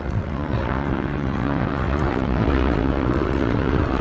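Boeing B-17 Flying Fortress flying past low with its four Wright R-1820 Cyclone radial engines running in a steady deep drone. It grows gradually louder as the bomber comes nearer.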